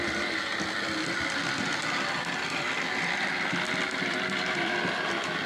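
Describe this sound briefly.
OO gauge model train running past: the locomotive's electric motor whining steadily, with the wheels clicking over the rail joints.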